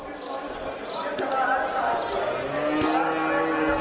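A cow mooing: one long, low call in the second half, over the chatter of a crowd. A few sharp knocks sound through it.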